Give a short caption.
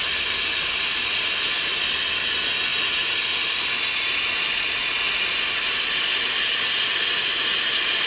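Gas plumbing torch flame hissing steadily while heating a copper pipe joint.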